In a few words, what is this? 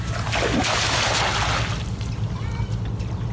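cast net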